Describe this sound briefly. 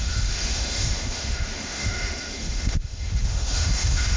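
Jet engines of Air Force One, a Boeing 707 (VC-137C), at takeoff power as it rolls and climbs out.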